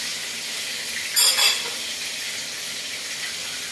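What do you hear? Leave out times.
Cooking at a stove.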